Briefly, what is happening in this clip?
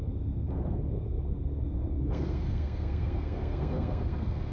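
Steady low rumble of wind buffeting the microphone over the noise of a moving vehicle on a paved road.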